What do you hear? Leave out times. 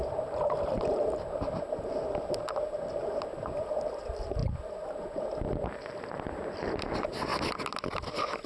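Water sloshing and gurgling around a camera taken underwater, with frequent sharp clicks.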